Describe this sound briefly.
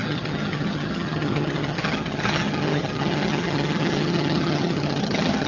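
A stream of cruiser and touring motorcycles riding past, their engines rumbling continuously.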